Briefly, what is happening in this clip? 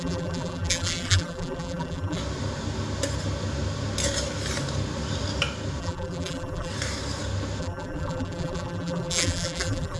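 A metal ladle stirring rice in a pressure-cooker pot: soft scraping and turning.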